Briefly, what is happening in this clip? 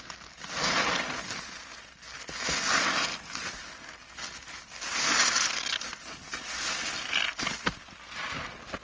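Soap-soaked sponge squeezed over and over under a gloved hand in thick suds.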